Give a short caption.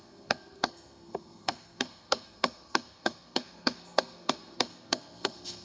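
A wooden baton knocking on a Mora Bushcraft knife held upright in a log, driving its tip into the wood.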